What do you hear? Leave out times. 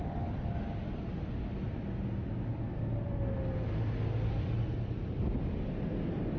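Farm tractors, John Deeres among them, driving past one after another on a tarmac road: diesel engines running with a steady low note, with tyre noise.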